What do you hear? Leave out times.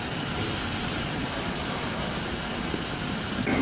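Steady hiss of compressed starting air on a 1905 diesel engine as it is being started, with a few scattered sharp metallic clicks.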